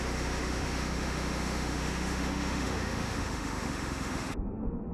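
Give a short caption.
Woodland Mills HM122 portable bandsaw mill running, its engine droning steadily as the band blade cuts through a poplar log.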